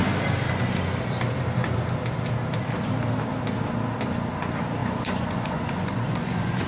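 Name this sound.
vehicle engine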